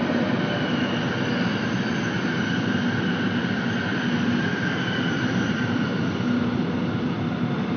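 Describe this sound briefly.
Freight train of open high-sided goods wagons rolling steadily past at close range, wheels clattering over the rail joints.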